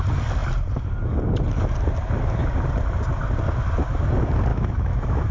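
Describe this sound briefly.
Heavy wind buffeting an action camera's microphone as a BMX bike races along the track at speed, a steady low rumble with a few brief knocks from the bike and track.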